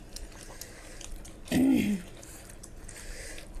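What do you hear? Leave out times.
Close-up eating sounds of people eating with their hands: chewing and wet mouth clicks, with many small clicks throughout.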